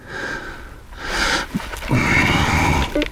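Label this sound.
breathing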